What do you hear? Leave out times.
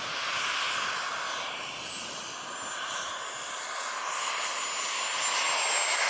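Twin model jet turbines of a 1/16-scale RC Airbus A330-200 on its landing approach: a high, steady turbine whine over rushing jet noise, growing steadily louder as the plane comes in close.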